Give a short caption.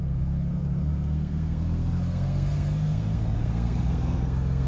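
Engine of a freshly revived barn-find Suzuki Swift running under way, heard from inside the cabin with road noise.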